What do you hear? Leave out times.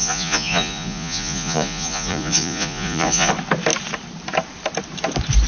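Scattered light clicks and knocks of a metal bike carrier being unhooked from the rear hatch of a Volkswagen T4 van and handled.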